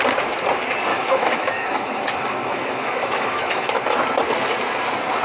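A sharp knock right at the start, followed by scattered smaller clicks and knocks over a steady background noise, with a second sharp knock about four seconds in.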